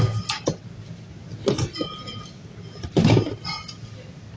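Scattered clinks and knocks of goods in a shop, some with a short metallic or glassy ring; the loudest is a knock about three seconds in.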